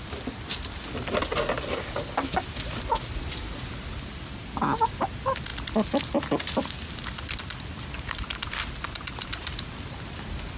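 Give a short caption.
Young Buff Orpington chickens clucking softly now and then.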